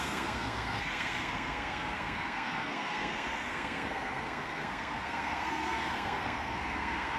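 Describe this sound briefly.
Steady noise of heavy multi-lane highway traffic, with the tyres and engines of cars, vans and buses passing below.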